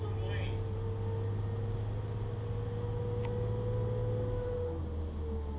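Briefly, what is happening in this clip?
Interior sound of a New Flyer C40LF natural-gas city bus under way: a steady engine drone with a slowly rising and falling whine from the drivetrain as it pulls along.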